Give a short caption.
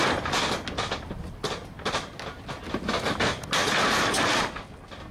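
Professional wrestlers hitting each other and landing on the ring canvas: a run of sharp slaps and thuds at irregular intervals.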